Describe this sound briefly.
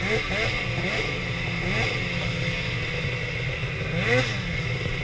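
Two-stroke snowmobile engine heard from the sled itself.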